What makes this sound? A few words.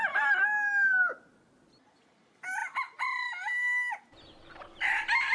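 rooster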